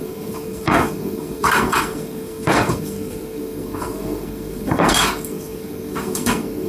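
Marinated chicken wings set down on a wire oven rack over a metal baking tray: several sharp knocks and light rattles of the rack against the tray, the loudest about a second and a half and two seconds in.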